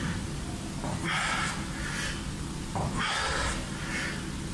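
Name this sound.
breathing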